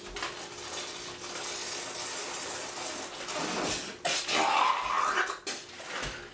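A man sputtering on a mouthful of fizzing baking soda and vinegar foam, with a steady hiss. About three and a half seconds in it turns into louder, choppy gagging and spitting as the foam spills out.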